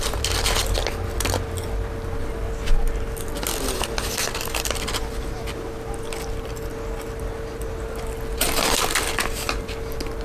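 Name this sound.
paper bag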